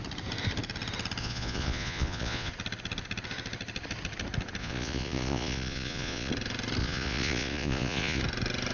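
ATV engine running steadily at low speed while it tows a wheeled heel-roping dummy, with scattered knocks and thuds throughout.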